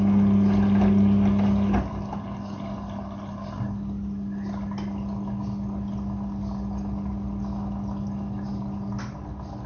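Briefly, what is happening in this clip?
Midea front-loading washing machine on its wash cycle: the drum motor hums steadily as it tumbles the wet laundry with water sloshing.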